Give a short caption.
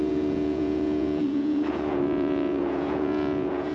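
Motorcycle engine running steadily while riding.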